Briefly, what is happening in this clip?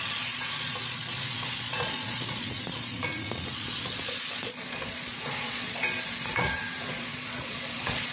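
Chicken pieces sizzling in hot oil with fried onion and spice masala in an aluminium kadai, stirred with a wooden spatula. The spatula knocks and scrapes against the pan in short irregular clicks over the steady sizzle.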